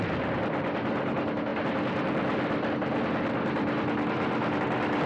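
Engines of river assault boats running under way: a loud, steady engine drone over a wash of noise.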